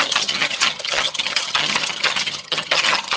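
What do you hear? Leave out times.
Hailstorm: a dense, continuous clatter of hailstones pelting down.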